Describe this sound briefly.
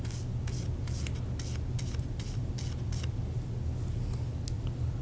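Paintbrush dabbing and brushing black paint onto a cardboard star.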